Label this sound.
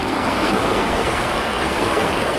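sea waves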